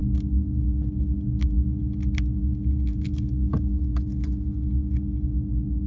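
Dwarf hamster eating from its food bowl: faint, irregular small crisp clicks of it nibbling and crunching food, over a steady low hum.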